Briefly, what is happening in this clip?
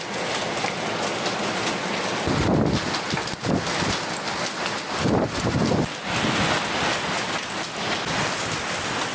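Loud hailstorm: a dense, continuous clatter of hailstones pelting down, with heavier surges a few times.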